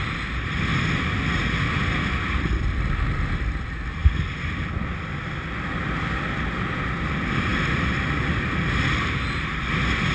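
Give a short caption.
Wind rushing over a GoPro action camera's microphone in paragliding flight, a steady noisy rush that swells and eases, with a few brief knocks.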